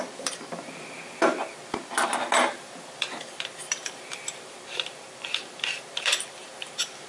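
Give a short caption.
Irregular clicks and clatters as small metal lens parts and jeweller's screwdrivers are handled and set down on a wooden bench.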